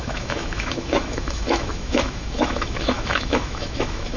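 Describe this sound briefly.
Close-miked eating of seafood boil in chili butter sauce: irregular wet chewing and lip-smacking clicks.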